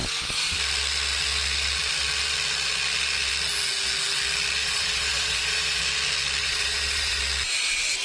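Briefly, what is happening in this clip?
Electric angle grinder with a cut-off wheel running continuously as it cuts through a steel CV axle shaft to shorten it. A steady high whine whose pitch wavers a little as the wheel bites into the metal.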